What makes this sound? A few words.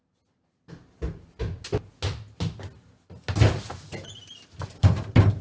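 knocking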